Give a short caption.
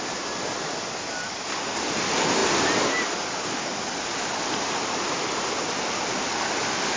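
Small sea waves breaking and washing up a beach.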